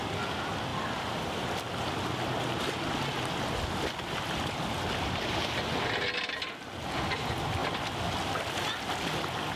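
Steady splashing and sloshing of swimmers doing front crawl in a pool, a continuous rush of churned water.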